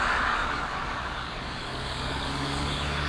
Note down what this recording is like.
At the road. Two cyclist biking uphill get superseded by cars and then pass by. Niklosbierg, Fahrradfahrer und Autos, Auf der Straße. Zwei Fahrradfahrer radeln bergauf und werden von Autos überholt. Niklosbierg, cyclistes et voitures, Sur la route. Deux cyclistes grimpant la colline sont dépassés par des voitures.